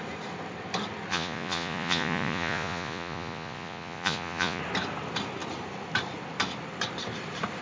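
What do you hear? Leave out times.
Metal spatula knocking and scraping against a wok while stir-frying nasi goreng with shredded chicken.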